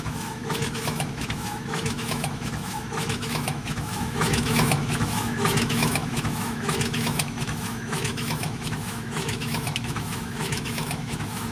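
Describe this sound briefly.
Acepack S-180 spice sachet packing machine running: a steady motor hum under rapid, continuous mechanical clicking.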